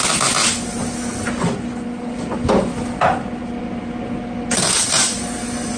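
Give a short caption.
MIG welder tack-welding a thin sheet-metal patch panel in place.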